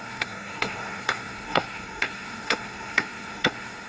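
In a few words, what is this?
hatchet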